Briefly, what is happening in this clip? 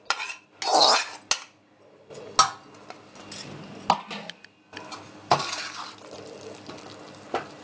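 A spoon scraping and clinking against a bowl at an irregular pace, mixing grated raw mango pickle with cooled tempering oil and mustard seeds.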